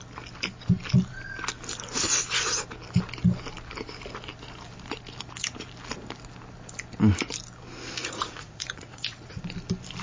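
Close-miked chewing and crunching of baked macaroni and cheese with a crisp browned cheese crust: wet mouth sounds, soft crackles and bites, and light clicks of a metal fork in the glass dish.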